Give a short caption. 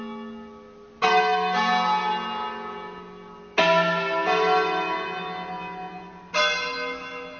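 Church bells of a five-bell Ambrosian peal tuned E, F♯, G♯, A and B, struck one at a time in an unhurried, uneven tune (a 'concerto'), each stroke ringing on and dying away.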